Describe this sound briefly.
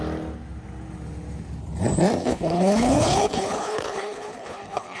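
Several modified cars pulling away one after another: each engine revs up with a rising pitch, goes past and fades off.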